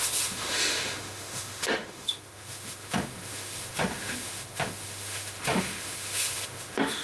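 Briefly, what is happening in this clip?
Wooden rolling pin rolling out yeast dough on a floured surface: irregular sharp wooden knocks as the pin is set down and pushed, with soft rubbing and hand pats between.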